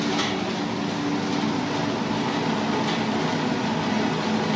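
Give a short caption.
Olive mill's leaf-removing machine running, a steady mechanical hum over a constant rush of noise.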